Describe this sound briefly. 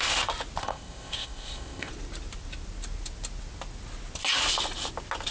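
A metal spoon scooping diced apple from a bowl and scraping it into a silicone baking tray: scattered small clicks and scrapes.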